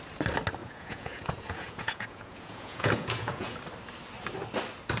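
Irregular clicks, taps and knocks of hands working metal parts and handling the camera around a car's gearbox selector mechanism. The clicks come in a pair about half a second in, a cluster around two and a half seconds in, and several near the end.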